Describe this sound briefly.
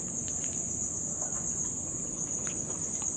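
Night insects chirring in a steady, high-pitched drone.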